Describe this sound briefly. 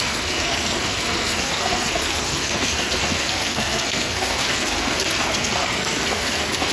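Heavy rain falling steadily in a forest: a dense, even hiss dotted with countless small drop ticks, unchanging throughout.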